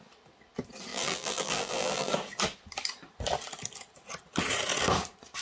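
Box cutter slitting the packing tape along a cardboard box's seam, a scratchy scraping and tearing sound lasting a couple of seconds, followed by a few sharp knocks and cardboard rustling as the flap is pulled open, the loudest knock about four and a half seconds in.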